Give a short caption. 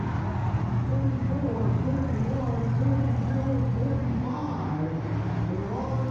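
Several demolition derby cars' engines running and revving together, mixed with loud crowd chatter close by.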